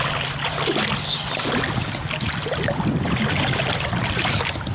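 Water lapping and splashing close by: many small, irregular splashes over a faint, low steady hum.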